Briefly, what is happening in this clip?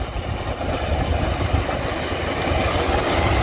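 Passenger train hauled by a diesel locomotive passing close by.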